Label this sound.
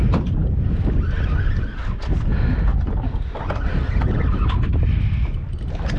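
fishing reel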